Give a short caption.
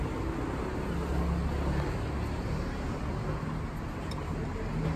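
Road traffic.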